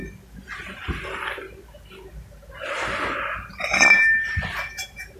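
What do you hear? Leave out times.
Heavy steel bracket handled on a concrete floor.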